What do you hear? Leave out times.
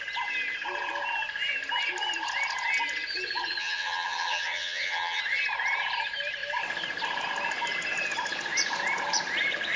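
Wildlife chorus.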